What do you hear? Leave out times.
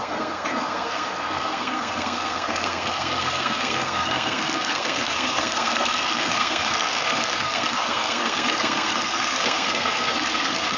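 Chicken pieces sizzling as they deep-fry in a wok of hot oil.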